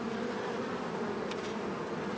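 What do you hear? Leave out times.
Many bees buzzing together in a beehive: a steady, dense hum of overlapping wing-beat tones that waver slightly in pitch, with no pauses.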